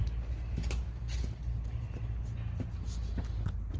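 Footsteps and shuffling while a phone camera is handled, over a steady low rumble, with scattered light clicks and one sharp click near the end.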